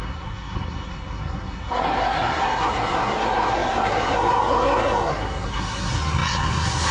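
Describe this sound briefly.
CSX EMD SD70MAC freight locomotive approaching with a low rumble.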